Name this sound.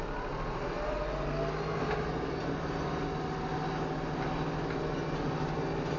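tractor engine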